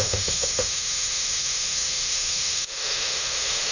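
Chopped onion and garlic sizzling steadily in olive oil in an aluminium pressure cooker while being stirred with a silicone spatula; the sizzle briefly drops out just before three seconds in.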